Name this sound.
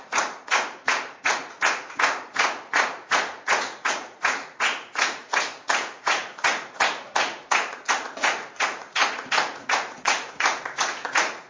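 clapping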